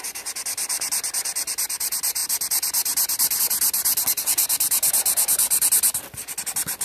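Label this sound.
marker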